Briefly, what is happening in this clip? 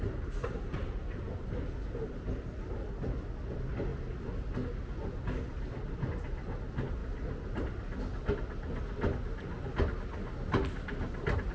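Escalator running: a steady mechanical rumble with a rapid clatter of the steps.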